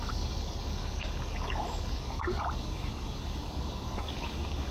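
Canoe paddling: a wooden paddle working the water, with a few light knocks, the loudest about two and a half seconds in, over a steady low rumble.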